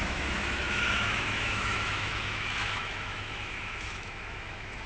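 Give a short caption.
Outdoor street noise of passing road traffic, including a motorcycle.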